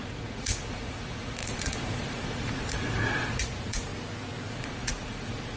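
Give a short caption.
Hobby flush cutters snipping sprue gates off a plastic model part: about eight sharp clicks at uneven intervals.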